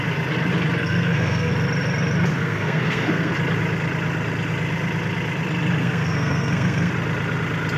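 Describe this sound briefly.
Kubota L4018 tractor's diesel engine running steadily under way, heard from the driver's seat.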